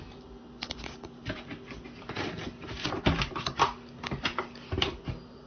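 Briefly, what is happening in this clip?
Irregular clicks and light knocks of a plastic tool-bin lid being handled and set onto the bin.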